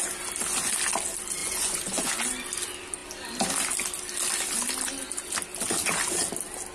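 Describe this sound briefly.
A hand mixing and squeezing wet, marinated meat pieces with chopped tomatoes and herbs in a stainless steel bowl: soft irregular wet squelches and small clicks against the bowl.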